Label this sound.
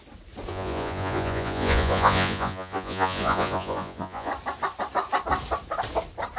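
chicken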